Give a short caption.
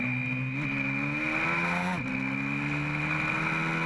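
YCF 125cc four-stroke pit bike engine heard from onboard at racing speed. The engine note rises under acceleration and falls when slowing for corners, with several sudden jumps in pitch at gear changes.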